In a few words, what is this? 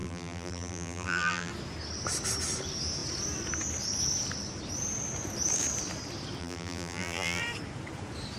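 cat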